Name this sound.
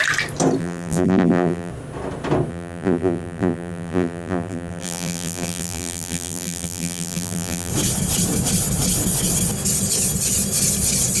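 knife sharpening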